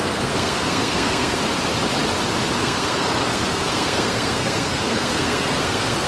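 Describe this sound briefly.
Fast-flowing river water rushing steadily, an even unbroken rush of current.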